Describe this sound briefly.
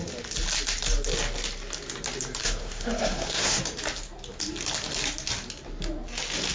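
Foil trading-card pack wrappers crinkling and tearing as several packs are opened and handled, a dense, continuous run of crackles.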